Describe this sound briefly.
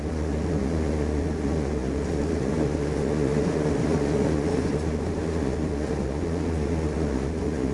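Cabin noise of an Airbus A340-500 taxiing with its Rolls-Royce Trent 500 engines at idle thrust: a steady low rumble with a constant whine.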